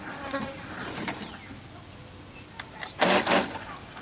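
Small electric motor of a toy remote-controlled speedboat buzzing in very shallow water, with one short, loud burst of its propeller churning up spray about three seconds in.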